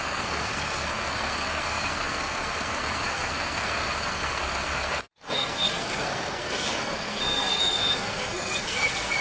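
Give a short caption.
Heavy truck engine running steadily, the flatbed recovery truck at work.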